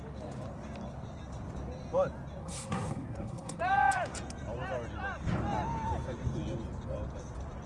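Several short, loud shouted calls from people at a soccer game, with the loudest about three and a half seconds in and more following over the next two seconds, over steady background noise.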